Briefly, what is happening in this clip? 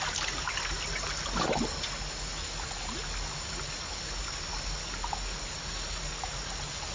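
Waterfall pool water trickling and lapping steadily, with a few brief clicks or splashes.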